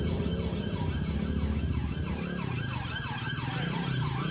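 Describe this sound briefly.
Police car siren sounding a fast yelp.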